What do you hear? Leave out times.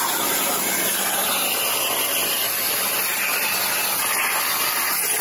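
Hypertherm 65XP plasma torch on a CNC table cutting sheet steel: the arc gives a steady, loud hiss with a high, thin edge to it.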